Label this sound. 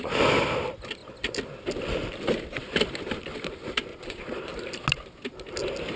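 dirt bike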